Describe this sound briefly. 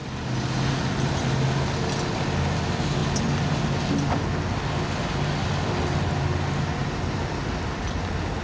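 Railroad freight cars rolling slowly on the track during a switching move: a steady rumble of wheels on rail.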